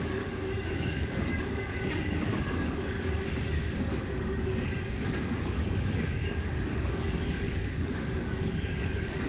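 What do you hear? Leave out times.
Freight trains rolling past on adjacent tracks, loaded coal hoppers and double-stack intermodal cars: a steady wheel rumble with rhythmic clicking of wheels over the rail joints and a faint steady squeal.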